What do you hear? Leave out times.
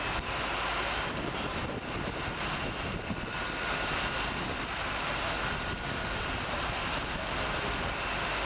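Steady, loud drone of a car ferry's machinery: a low rumble with a few constant whining tones above it, unchanging throughout.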